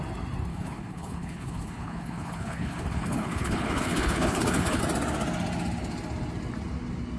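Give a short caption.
A line of tractors driving past one after another, their diesel engines running steadily.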